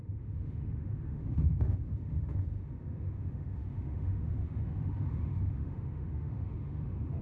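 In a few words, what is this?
car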